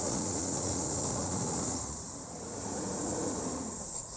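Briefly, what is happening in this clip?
Iveco side-loader garbage truck working, its engine running and its hydraulic lifting arm emptying wheelie bins: rising whines as the engine and hydraulics work up, with knocks and clanks of bins being tipped and set down.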